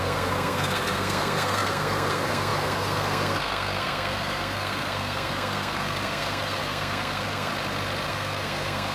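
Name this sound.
tractor and thresher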